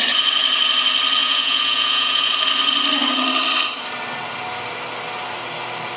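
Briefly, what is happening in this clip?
A wood lathe spinning a segmented poplar cylinder while a turning tool cuts the inside, making a loud, steady scraping hiss as it throws off long shavings.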